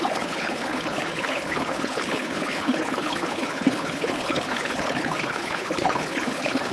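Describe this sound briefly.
Aquarium filter running: a steady rush of moving water with a fine crackle throughout.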